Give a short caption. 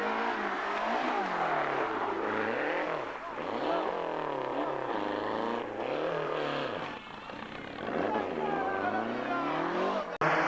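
Lancia Delta Group A rally cars' turbocharged two-litre four-cylinder engines revving hard as the cars pass, the pitch climbing and dropping again and again with gear changes and lifts.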